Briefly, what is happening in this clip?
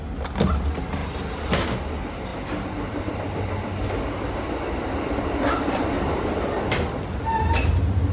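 Amtrak Downeaster passenger coach running at speed, heard from the vestibule between cars: a steady rumble and rattle of the running gear.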